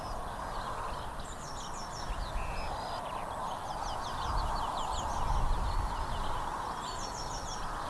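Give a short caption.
Wind buffeting a Rode NTG2 shotgun microphone fitted with a foam cover and furry dead-cat windshield: a low, uneven rumble that is strongest in the first moment and comes and goes with the gusts.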